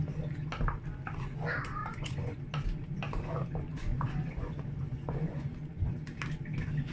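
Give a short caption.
A wooden spoon stirring a thick okra soup in a large pot: wet stirring sounds with irregular taps and scrapes of the spoon against the pot, over a steady low hum.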